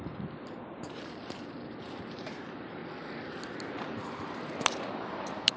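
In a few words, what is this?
background noise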